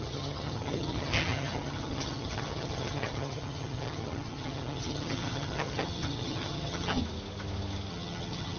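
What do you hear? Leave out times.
1987 Valmet-OTIS hydraulic elevator running up between floors, heard from inside the car: a steady low hum from its hydraulic drive with a few small clicks.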